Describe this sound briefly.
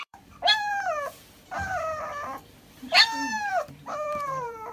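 Husky puppies crying in distress while held down at the vet for an injection.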